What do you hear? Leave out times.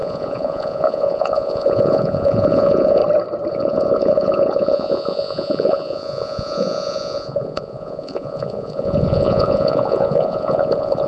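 Scuba breathing heard underwater through a regulator.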